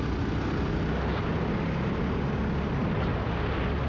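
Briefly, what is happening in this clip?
Go-kart's small petrol engine running steadily at speed, heard from the driver's seat.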